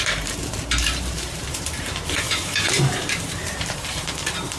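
Porterhouse steak sizzling on the grate of a swinging grill over a charcoal and wood fire, with irregular crackles and pops and the clicks of steel tongs as the steak is lifted and turned.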